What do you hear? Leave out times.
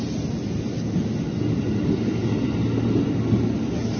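JR 205 series electric commuter train cars moving past along the platform, with a steady low rumble of wheels and running gear.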